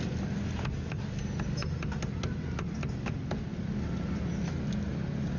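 Busy street-market ambience: a steady low rumble of traffic with frequent sharp clicks and clatter.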